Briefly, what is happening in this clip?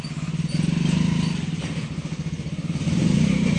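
A small engine running with a low, pulsing rumble.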